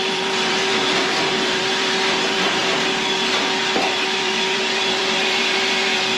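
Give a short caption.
Canister vacuum cleaner running steadily with a constant hum while its hose nozzle sucks out the shelves of a rolling cart.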